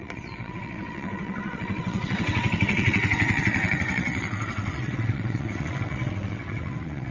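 A motor vehicle's engine passes by, getting louder to a peak about two and a half seconds in and then slowly fading.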